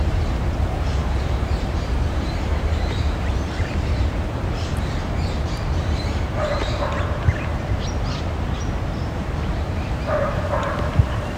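Outdoor ambience: small birds chirping now and then, and twice a longer animal call from further off, over a steady low wind rumble.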